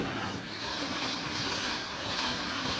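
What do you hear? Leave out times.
Boat under way: the motor hums steadily while water rushes and splashes against the hull, and wind buffets the microphone.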